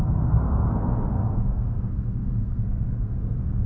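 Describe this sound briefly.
Steady low background hum and rumble.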